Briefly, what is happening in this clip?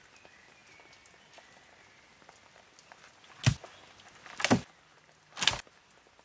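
Wooden knocks as a long log is dropped onto a pile of logs.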